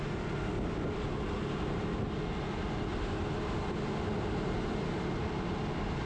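Small fishing boat under way at speed: a steady engine drone mixed with rushing wind and water on the microphone, fading out near the end.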